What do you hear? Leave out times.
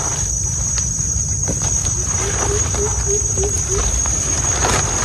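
Steady high-pitched drone of insects in the forest, with scattered rustling steps in leaf litter.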